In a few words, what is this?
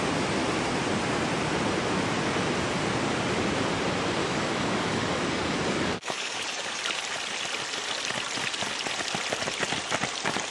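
stream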